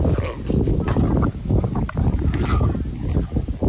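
Gusty, uneven rumbling buffeting on the phone's microphone, with a few soft puffs.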